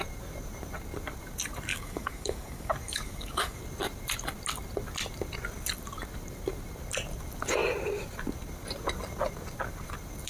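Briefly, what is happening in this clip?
A person eating close to the microphone: chewing with frequent sharp mouth clicks.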